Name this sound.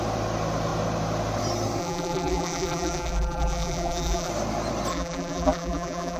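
road roller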